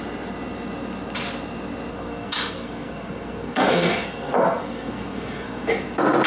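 Jars, bottles and utensils being picked up and set down on a wooden table: a series of separate knocks and clinks, the loudest about three and a half seconds in and a louder cluster near the end.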